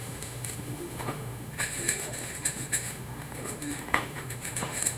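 Toy poodle eating from a bowl: faint, irregular crunching and small clicks as it chews and picks up food.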